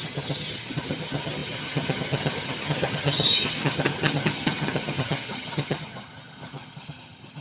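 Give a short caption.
Freight train of gondola cars passing close by at speed.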